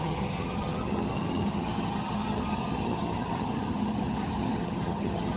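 Articulated city bus driving past, its engine a steady drone that rises slightly in pitch and then drops about four and a half seconds in, over continuous traffic noise.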